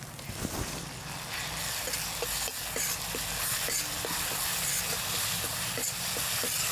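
Spiced onion-tomato masala sizzling in hot oil in an iron kadhai while a steel ladle stirs and scrapes it, frying the freshly added ground spices. The sizzle builds about half a second in, with repeated short clicks of the ladle against the pan.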